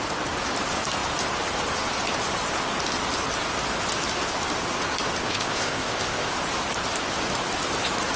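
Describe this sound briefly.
Gentle rain falling steadily: an even hiss of rain with scattered sharp ticks of single drops hitting nearby surfaces.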